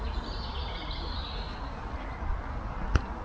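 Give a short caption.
Outdoor park ambience.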